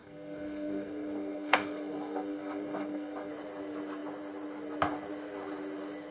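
Pine flat-pack parts and wooden dowels being handled and set down on a worktop: two sharp wooden knocks, about two seconds in and about five seconds in, among lighter taps, over a steady low hum.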